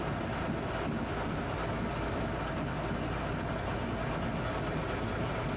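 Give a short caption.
TU2 narrow-gauge diesel locomotive's V12 engine running steadily under way, with the wheels of the locomotive and open wagons rolling on the rails.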